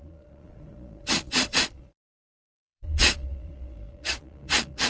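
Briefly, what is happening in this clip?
A man sniffing sharply through his nose in short bursts.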